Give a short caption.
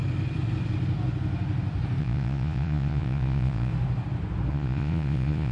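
City street traffic: a steady low engine hum from passing cars and buses, with a continuous road-noise wash.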